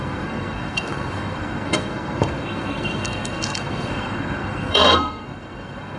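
A machete blade knocking and prying at a Ri6 durian's spiny husk, a few short dull knocks and cracks. About four and a half seconds in comes the loudest sound, a sharp metallic clank with a brief ring as the machete is set down on the table.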